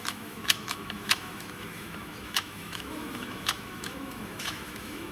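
A series of about ten sharp clicks at irregular intervals, over a faint steady hiss.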